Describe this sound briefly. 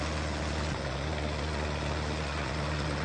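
Van's RV-8 light aircraft's piston engine and propeller running at low power.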